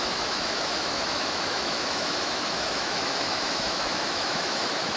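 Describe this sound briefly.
Shallow rocky river rushing over stones and riffles.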